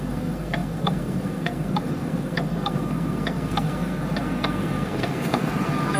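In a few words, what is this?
turn signal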